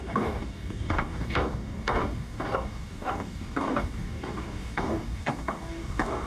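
Footsteps on a wooden boardwalk at a walking pace, about two a second, over wind rumbling on the microphone.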